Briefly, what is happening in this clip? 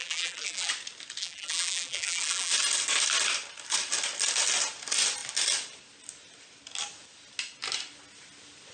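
Small hard plastic hexagonal Tantrix game tiles clicking and clattering against one another and the table, mixed with rustling of the cardboard box and paper packaging.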